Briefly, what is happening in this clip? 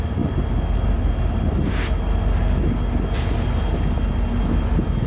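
Union Pacific locomotive air horn sounding the grade-crossing signal.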